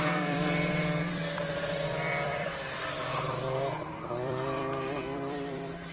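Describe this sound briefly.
Two racing kart engines running at speed on the circuit.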